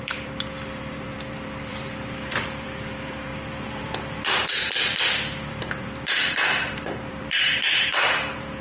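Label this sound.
metal knocking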